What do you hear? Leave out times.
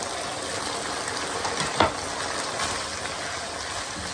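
Keema and chopped carrots frying in a nonstick pan, a steady sizzle. A few sharp knocks of the spatula against the pan.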